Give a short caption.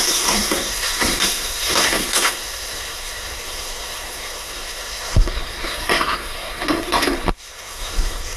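Ridge gourd, onion and dried red chillies sizzling in oil in a shallow metal kadai while a steel spoon stirs them, scraping and clicking against the pan in short bouts.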